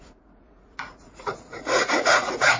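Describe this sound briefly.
Flat hand file rasping the inside edge of a cutout in a wooden pegbox, shaping it by hand.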